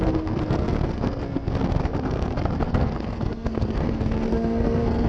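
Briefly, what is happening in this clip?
Yamaha FZ1's inline-four engine at racetrack speed, its pitch climbing steadily under throttle and dropping abruptly several times at gear changes or as the throttle closes for corners.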